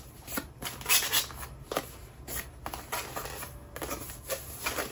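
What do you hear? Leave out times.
Cardboard box being slid out of its tight outer cardboard sleeve: faint, irregular scraping and rustling of cardboard on cardboard, with small knocks.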